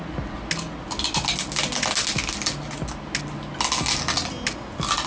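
Crunching bites and chewing of crispy fried pork tail close to the microphone: runs of sharp crackles in several clusters.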